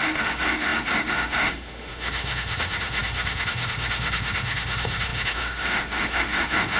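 Rapid back-and-forth scrubbing of a Mission-style oak rocking chair's arm with a cleaning pad: even rubbing strokes, about seven a second, with a brief pause about one and a half seconds in. The pad is lifting old grease and grime off the finish.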